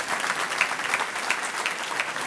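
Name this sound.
audience applause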